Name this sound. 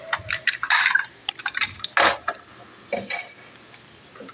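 toy train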